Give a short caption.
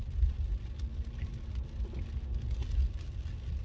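A loud, uneven low rumble.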